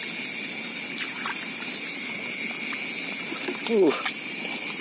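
Night insects, crickets, chirping in a fast, even pulse over a steady high hum of other insects. About three and a half seconds in, a person gives one short exclamation that falls steeply in pitch.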